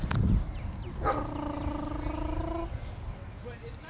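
A person's voice holding one long, steady note for about a second and a half, after some low bumps and clicks at the start.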